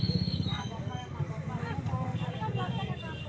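A vehicle engine running close by with a low, rapidly pulsing thrum that fades away after about a second, under the voices of a crowd talking.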